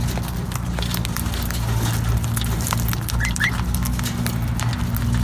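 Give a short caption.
Cockatiels pecking and cracking seed from a seed treat stick and a seed-covered floor: many small sharp clicks and crunches.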